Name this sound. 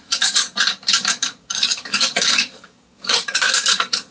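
clattering objects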